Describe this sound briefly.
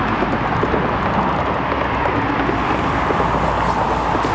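Steady road traffic noise from vehicles crossing a bridge, an even hiss of tyres with no breaks.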